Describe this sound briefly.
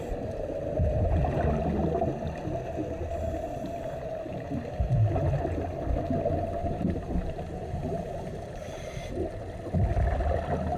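Scuba diver breathing through a regulator, heard underwater.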